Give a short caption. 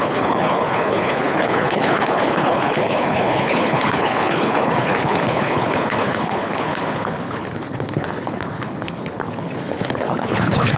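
Sea waves washing steadily.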